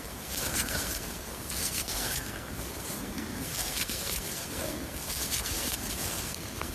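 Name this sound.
crochet hook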